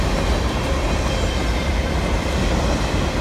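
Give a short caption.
A freight train's cars rolling past: a steady heavy rumble of steel wheels on rail with some clatter, and thin steady high whining tones from the wheels.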